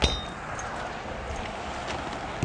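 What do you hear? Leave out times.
Plastic roof box vent handled and set down on asphalt shingles: a few scattered knocks and scrapes.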